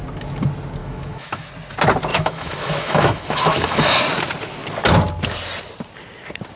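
Car's low engine hum that stops about a second in, followed by clicks and knocks of a car door being opened and a loud door thud near five seconds in.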